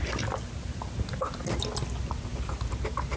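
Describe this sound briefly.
A dog eating cereal from a stainless steel bowl.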